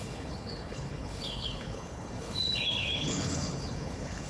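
Small birds singing a few short chirps and trills, over a steady low outdoor background rumble.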